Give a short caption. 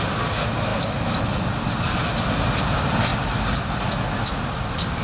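A slow freight train rolling away.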